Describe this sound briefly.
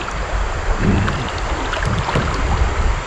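Kayak on a river: steady rushing of water around the hull with wind buffeting the microphone, and occasional low thumps.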